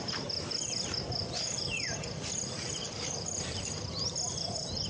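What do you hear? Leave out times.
Insect chorus.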